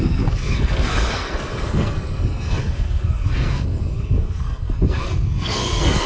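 Electric motor of an 8S brushless RC monster truck whining up in short bursts of throttle as it drives over dry grass, with a longer rising whine near the end. A steady low rumble of wind on the microphone runs underneath.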